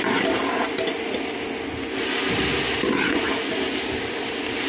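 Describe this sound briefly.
Wet boiled pumpkin mash landing in a kadai of hot ghee-roasted wheat flour, setting off a steady sizzling hiss.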